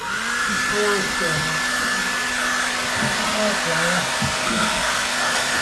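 Hair dryer switched on and blowing steadily, a rush of air with a constant high whine, drying wet watercolour paint.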